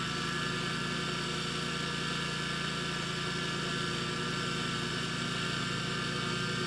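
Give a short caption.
Scag zero-turn mower's engine running steadily at a constant speed.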